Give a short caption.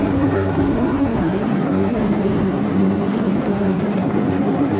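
Gyrocopter engine and pusher propeller running at takeoff power as the gyro rolls down the runway and lifts off, a loud steady drone that holds one pitch throughout.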